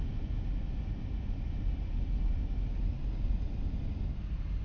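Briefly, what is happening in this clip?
Vehicle engine and road noise heard from inside the cab while driving, a steady low rumble with scattered rattles and clicks from the cabin.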